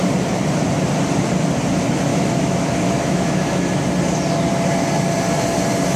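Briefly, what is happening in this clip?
Kaeser CS 121 100 hp rotary screw air compressor with a rebuilt airend, running steadily with a constant whine over a dense mechanical hum.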